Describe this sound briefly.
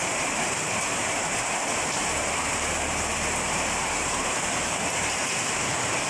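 Rain falling steadily, an even hiss with no distinct events.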